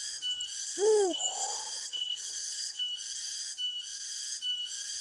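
Forest insects in a high, pulsing chorus that throbs about once a second, with a thin steady whistling tone running through it. About half a second in, a single short hooting call rises and falls in pitch, and another hoot begins at the very end.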